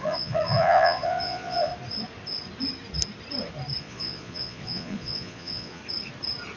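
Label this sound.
insect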